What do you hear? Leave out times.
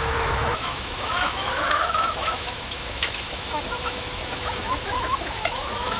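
A flock of chickens clucking and calling.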